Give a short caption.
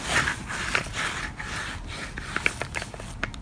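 Sticky lint roller rolled over a dog's coat.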